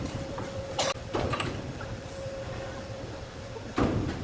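Steady hum and rumble of sawmill machinery, with two sharp knocks, one about a second in and one near the end.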